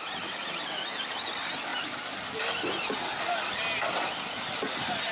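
Several radio-controlled short course trucks racing on dirt: high-pitched motor whines rising and falling in pitch as they speed up and slow down, with a few sharp clicks near the middle and near the end.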